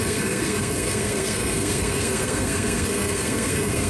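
A steady low drone of machinery or fan-like noise, holding an even level throughout.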